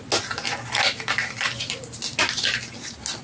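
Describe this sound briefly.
Scrapbook paper being handled and folded: faint, scattered rustles and crinkles with a few sharper clicks.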